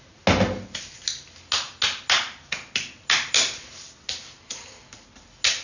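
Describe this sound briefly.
Hands patting and slapping aftershave onto freshly shaved skin.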